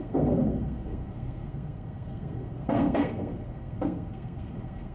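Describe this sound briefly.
Pool balls being struck.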